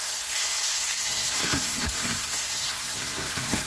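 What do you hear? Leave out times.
Thin-sliced New York strip loin steaks sizzling steadily in hot oil in a nonstick frying pan, still searing on their first side.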